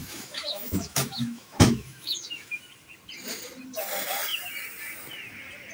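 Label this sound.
footsteps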